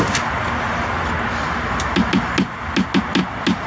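A cast iron Dutch oven being set down and handled on a table: one sharp knock, then, about two seconds in, a quick run of about seven hard knocks and taps over less than two seconds.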